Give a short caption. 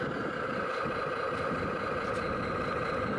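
A radio-controlled Liebherr 741 model bulldozer running with a steady engine-like drone.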